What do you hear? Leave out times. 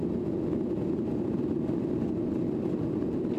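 Steady, even drone inside the cabin of a Boeing 737-800 climbing after takeoff, from its CFM56-7B engines at climb power.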